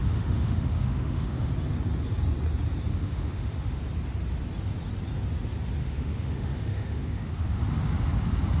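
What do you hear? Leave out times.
City street ambience: a steady low rumble of road traffic, with birds chirping now and then.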